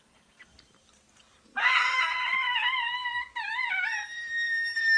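A child's high-pitched, drawn-out wail, made as a spooky mystery noise. It starts about two seconds in, wavers in the middle, and ends on a long, even higher note that slides slightly downward.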